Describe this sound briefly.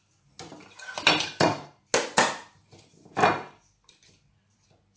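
A knife scraping around the inside edge of a round cake tin to loosen a baked sponge, with irregular metal scraping and clinks.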